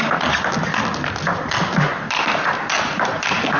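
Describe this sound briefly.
Table tennis rally.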